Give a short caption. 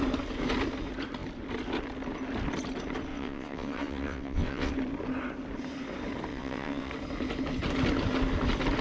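Mountain bike descending a loose dirt trail, heard from a chest-mounted action camera: wind rumble on the microphone, tyres crunching and sliding on loose dirt and gravel, and the bike clattering over bumps, with a steady buzz underneath.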